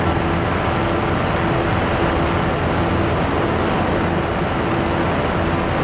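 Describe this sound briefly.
Pterodactyl Ascender II ultralight's engine and pusher propeller droning steadily in flight, mixed with heavy wind rush over the microphone.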